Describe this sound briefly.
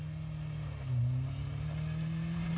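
Ford Ranger pickup's engine revving up and easing off over and over as it is driven hard around a rallycross course on snow.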